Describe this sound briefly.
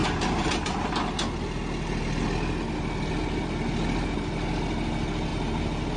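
John Deere farm tractor's diesel engine running at idle.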